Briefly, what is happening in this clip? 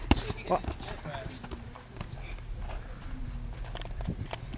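Padded boxing gloves smacking as punches land during sparring.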